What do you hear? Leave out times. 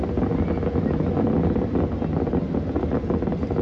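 Distant aerial fireworks popping and crackling in a dense, continuous string, with wind buffeting the microphone.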